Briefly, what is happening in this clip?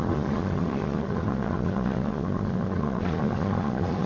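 Steady low electrical hum from the lab equipment.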